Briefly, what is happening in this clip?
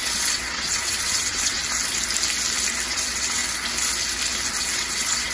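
T-bone steaks topped with butter searing in a large cast-iron skillet.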